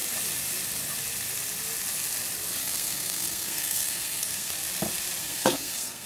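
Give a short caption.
Green chillies, mint and coriander leaves sizzling in a pan as they are sautéed and stirred, a steady hiss.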